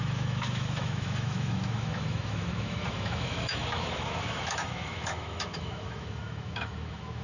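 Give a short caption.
Wrench clinking against metal fittings under a truck as a connection is tightened, with sharp clicks scattered throughout.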